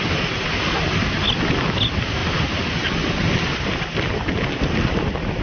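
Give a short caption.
Strong wind rushing and buffeting over a phone microphone held out of the side window of a moving pickup truck, over steady road noise.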